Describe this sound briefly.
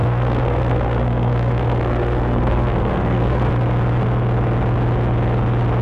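A Cessna single-engine light airplane's piston engine and propeller running steadily in flight, heard from inside the cabin as a loud, unbroken drone with a strong low hum.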